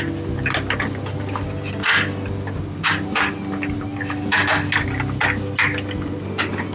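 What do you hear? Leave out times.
A plastic battery pack being handled, positioned and pressed down onto a mounting platform: irregular plastic clicks and taps.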